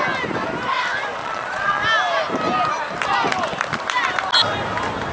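Spectators and sideline players at a football game shouting and cheering, their voices overlapping with no clear words. About halfway through comes a quick run of six or so sharp cracks.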